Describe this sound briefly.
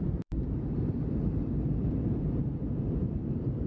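Steady low engine and airflow noise inside a jet airliner's cabin in flight.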